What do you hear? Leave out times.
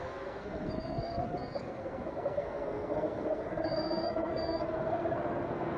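A car driving on a wet road.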